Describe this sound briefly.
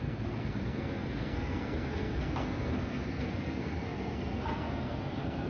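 Trams running along street track among road traffic.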